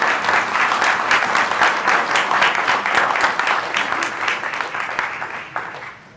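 Audience applause, many hands clapping together, dying away about five and a half seconds in.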